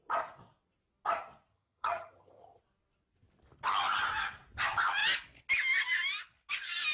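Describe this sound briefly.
Small dog barking.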